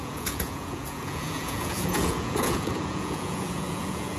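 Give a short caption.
Split McNeilus rear-loader garbage truck's diesel engine running, rising and falling in pitch as the packer cycles, with repeated sharp bangs and knocks as carts are banged against the hopper and trash drops in.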